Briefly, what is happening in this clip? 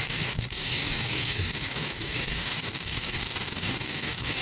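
Continuous MIG wire-feed welding arc from an NBC 288 welder: a steady buzzing hiss as the torch runs a bead on steel, with a couple of sharp pops from spatter.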